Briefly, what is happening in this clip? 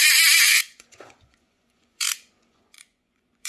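Hardy Bouglé fly reel's click-pawl check buzzing as the spool is spun by hand.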